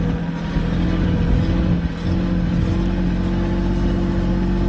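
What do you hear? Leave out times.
Compact diesel tractor engine running steadily as the tractor drives along with a loaded front-loader bucket.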